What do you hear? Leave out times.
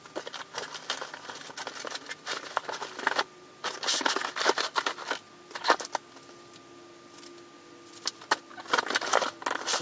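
Rummaging through a cardboard moving box and among things stored under a bed: irregular rustling, scraping and light knocks of cardboard and packed items being handled and shifted.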